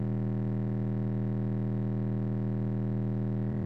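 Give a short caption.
Two 8-inch Savard subwoofers in a ported box playing a steady 40 Hz test tone at several hundred watts during an SPL test. It is heard as a loud, unbroken low hum with many overtones.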